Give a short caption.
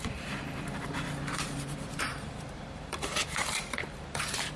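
Knife cutting through a block of butter in its foil-lined paper wrapper: the wrapper crinkles and the blade scrapes and taps the wooden table in scattered clicks.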